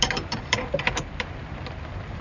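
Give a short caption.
Brass flare nuts on copper refrigerant line-set tubing being handled and threaded onto a mini-split head unit's fittings: scattered sharp clicks and small metallic taps, some in quick clusters, over a steady low rumble.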